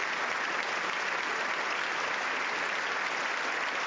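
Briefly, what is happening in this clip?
Sustained standing ovation: a large audience applauding steadily in a big hall, without a break.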